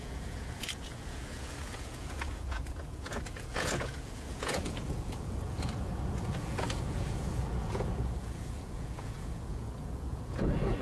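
A few sharp clicks and knocks, the loudest about one, four and five seconds in, over a low steady hum inside a car's cabin.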